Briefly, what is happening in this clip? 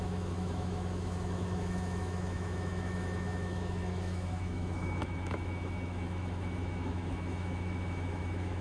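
Kubota ER470 combine harvester running steadily while it cuts standing grain.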